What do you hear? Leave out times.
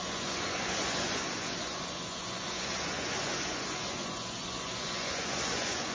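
Pressure washer spraying water onto an area rug.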